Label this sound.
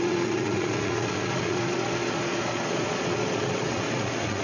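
grinder mill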